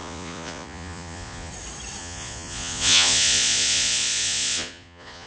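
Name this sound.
tyre bar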